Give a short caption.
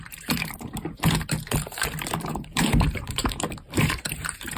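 Hands squishing slime.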